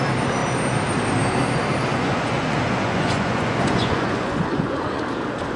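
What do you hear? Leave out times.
Steady road traffic noise, a continuous wash of passing vehicles.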